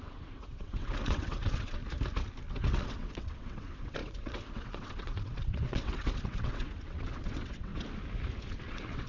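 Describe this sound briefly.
Downhill mountain bike ridden fast over a rough, rocky dirt trail: tyres rolling and scrabbling over dirt and stones, with many sharp knocks and rattles from the bike over bumps. A low rushing rumble runs underneath.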